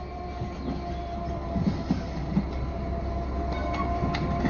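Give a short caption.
GB Railfreight Class 66 diesel-electric locomotive 66781 approaching and passing close by, its two-stroke EMD diesel running with a deep low rumble that grows steadily louder.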